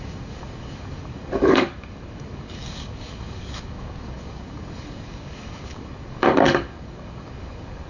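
Two sharp knocks about five seconds apart, the second a quick clatter of two or three, with soft rustling strokes of a bristle hairbrush through hair in between.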